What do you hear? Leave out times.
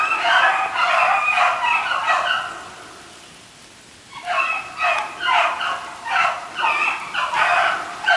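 Hunting hounds baying as they run a hare's track, the calls overlapping and continuous.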